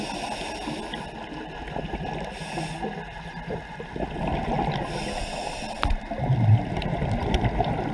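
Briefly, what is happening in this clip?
Scuba diver breathing through a regulator underwater.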